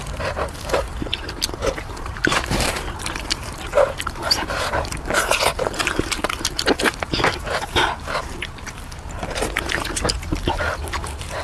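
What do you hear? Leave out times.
Close-miked eating sounds: gloved hands tearing apart a braised sheep's head in chili oil, with wet squelches, sticky smacks and chewing clicks coming irregularly.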